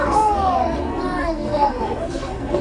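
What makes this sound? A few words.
children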